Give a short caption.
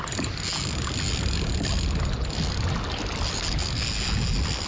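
Daiwa Fuego 3000 LT spinning reel being cranked, under wind rumbling and gusting on the microphone.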